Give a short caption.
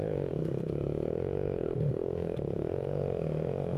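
Small 110 cc pit bike engine running on a trail ride. The throttle opens and closes, so the pitch rises and falls repeatedly.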